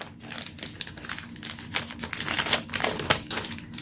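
Thin plastic packaging crinkling as hands handle it: a quiet, irregular run of crackles.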